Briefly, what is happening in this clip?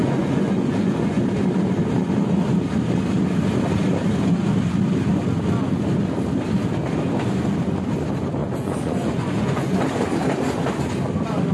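Passenger train carriages running at speed, heard from a carriage window: a steady rumble of wheels on rail with a clickety-clack over the rail joints.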